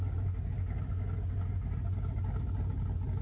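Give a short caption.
Jeep engine with a freshly fitted intake running at a steady idle, an even low hum that holds constant throughout.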